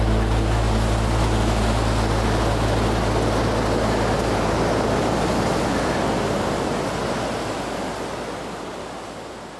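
A steady rushing noise over a deep low rumble, fading slowly and evenly until it is almost gone at the end.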